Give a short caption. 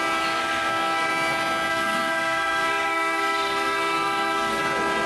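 A broad rumbling noise.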